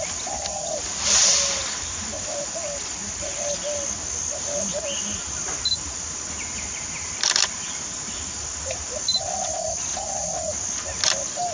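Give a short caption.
Soft, short, low calls from a flock of bar-headed geese feeding, over a steady high insect drone.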